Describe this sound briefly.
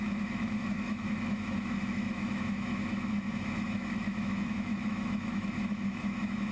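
Zlin aerobatic light aircraft's piston engine and propeller running loud and steady, heard inside the cockpit.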